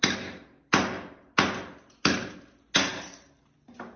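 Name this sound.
hatchet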